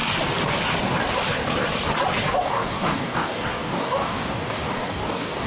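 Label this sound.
undergrowth rustling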